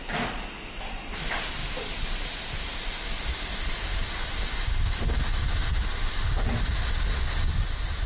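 Compressed air hissing steadily from a coupled Shinano Railway 115-series train, with a high whistle in the hiss that slowly sinks. Before it, about half a second in, there is a sharp knock, then a lighter one. From about halfway a low rumble builds underneath.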